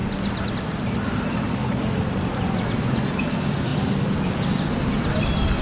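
Ambient backdrop: small clusters of quick, high bird chirps over a steady low murmur.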